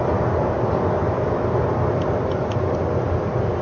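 Steady low outdoor background rumble, with a few faint ticks about halfway through.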